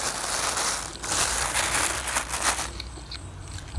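Thin plastic bag crinkling and rustling as it is handled, for about three seconds, then dying down to a few soft ticks.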